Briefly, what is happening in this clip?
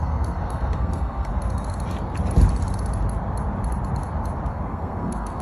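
Steady outdoor background noise, heaviest in the low end.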